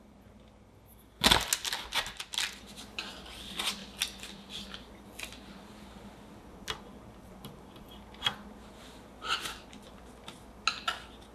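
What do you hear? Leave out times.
Handling sounds as chilled cookie dough rounds are lifted off parchment paper and laid on a baking tray.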